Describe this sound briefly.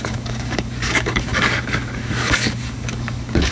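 Rolls of paper wash-away quilting tape being handled and stacked by hand, with scattered light clicks, taps and short rustling scrapes, over a faint steady low hum.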